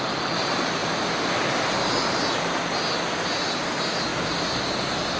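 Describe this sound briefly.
Steady rush of a swollen, muddy river in flood, fast water running high after heavy rain.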